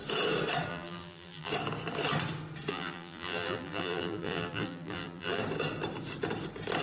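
Metal scraping and clinking in irregular strokes as the spiral shaft of a JGL80 dumpling machine is turned by hand and screwed down into its stainless-steel hopper.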